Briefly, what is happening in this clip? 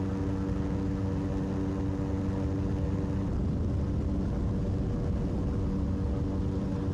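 Ultralight aircraft's engine and propeller running steadily at an even pitch.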